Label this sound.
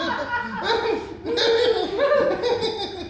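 laughter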